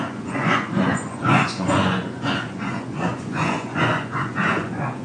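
Two small dogs play-fighting, making a rapid string of short, breathy sounds, two or three a second, that stop just before the end.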